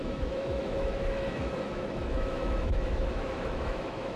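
Jet airliner engines running: a steady whine over a broad rush, with gusty low rumble from wind buffeting the microphone.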